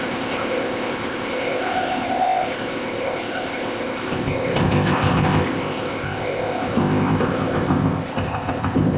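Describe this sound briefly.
Electric VNA warehouse truck lowering its raised cab and forks down the mast.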